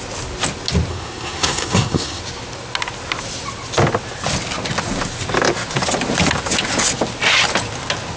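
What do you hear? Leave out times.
Scattered light clicks, taps and knocks of hands working loose parts around an engine's fuel rail: hoses, wiring and metal fittings being moved and tugged.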